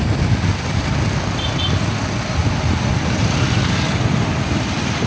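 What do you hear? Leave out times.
Street traffic.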